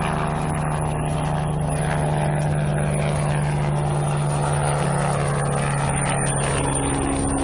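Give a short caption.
Helicopter flying low and hovering.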